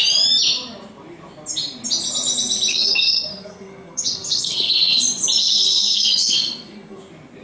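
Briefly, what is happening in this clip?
European goldfinch singing.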